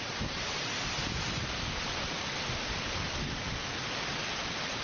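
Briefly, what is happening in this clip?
A steady rushing noise, like heavy rain or wind, with a few faint ticks.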